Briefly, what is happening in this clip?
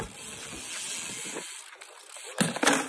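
BMX bike tyres rolling on concrete.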